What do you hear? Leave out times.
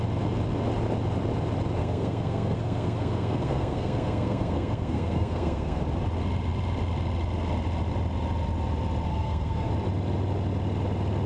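A vehicle driving along a snow-covered road: a steady low drone of engine and road noise.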